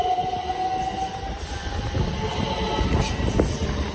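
c2c electric train pulling away along the platform. The whine of its electric traction motors rises slowly in pitch as it accelerates and fades out after about a second and a half. Its wheels then rumble more heavily, with a few sharp clicks near the end as the carriages pass.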